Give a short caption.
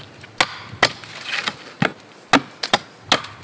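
Dry firewood being chopped and split.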